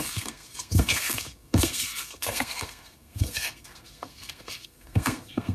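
Paper sticker sheets being shuffled and lifted on a desk: irregular rustles and light taps, the sharpest about a second in.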